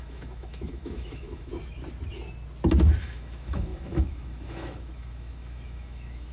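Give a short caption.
Hollow plastic laundry jug being handled on a wooden workbench: light taps and rattles.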